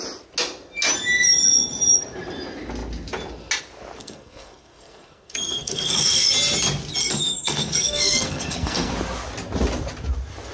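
Collapsible steel lattice gates of an old lift being dragged shut by hand, clanking and rattling with short metallic squeaks. There is a first spell of knocks and squeaks near the start, then a longer spell of rattling from about halfway.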